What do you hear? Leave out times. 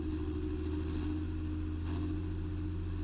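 John Deere 7530 Premium tractor's six-cylinder diesel engine running steadily under load, with a faint high whistle above it that wavers up and down in pitch.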